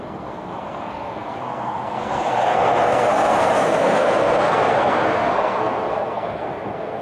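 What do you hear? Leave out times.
Airbus A330 jet engines.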